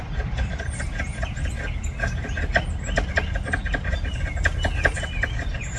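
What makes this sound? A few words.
squirrel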